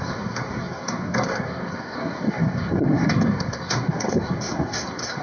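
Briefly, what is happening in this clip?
Hand tools clicking and scraping on the metal access panel of a JBT unit as its fasteners are worked with a screwdriver.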